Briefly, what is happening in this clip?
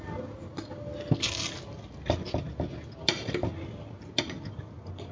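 Cutlery knocking and clinking against a plate.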